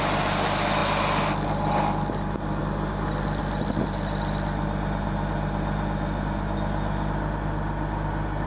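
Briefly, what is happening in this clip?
Diesel engine of a Sterling L7501 asphalt distributor truck running steadily.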